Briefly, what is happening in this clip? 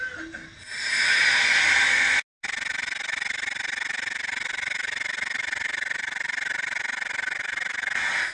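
Loud rushing hiss of air venting from a hyperbaric chamber as it is decompressed, the divers ascending from 12 to 9 metres.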